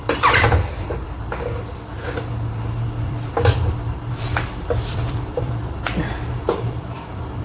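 The metal lid of an electric hinged press clatters about half a second in, followed by scattered light clicks and knocks as the press is handled and dough pieces are set on its plate, over a steady low hum.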